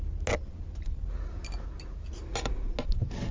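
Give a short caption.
Close-miked eating sounds: mouthfuls of Maggi instant noodles being chewed, with a metal fork scraping and tapping the plate as it twirls the noodles, in irregular bursts of clicks and smacks.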